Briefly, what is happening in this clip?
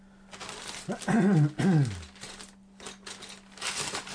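Rummaging through a stash of loose plastic LEGO bricks.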